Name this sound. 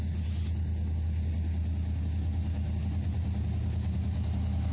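diesel locomotive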